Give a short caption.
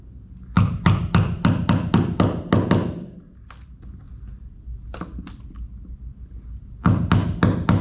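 Hammer tapping a small screwdriver into the slots of bronze screws in a wooden boat hull plank, cleaning them out.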